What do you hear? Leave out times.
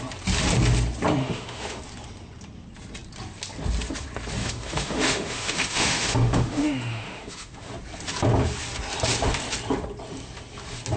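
Irregular scrapes, rustles and knocks from a rusty car fuel tank and its lines being shifted by hand under the car, in scattered bursts with pauses between.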